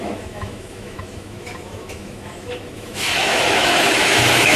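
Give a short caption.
Light clinks of a steel ladle against steel cookware on a gas stove.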